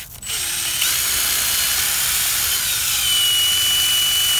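Cordless impact driver spinning a stainless-steel brake pad pin wrapped in 180-grit sandpaper, a steady high whine with hiss starting about half a second in, sanding corrosion off the pin. The pitch drops slightly past the middle.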